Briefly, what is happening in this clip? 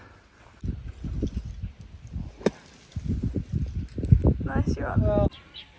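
A golf bunker shot.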